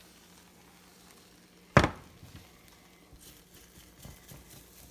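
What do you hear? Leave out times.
Beaten egg for an omelette sizzling faintly in a non-stick frying pan, with a silicone spatula scraping around the pan now and then.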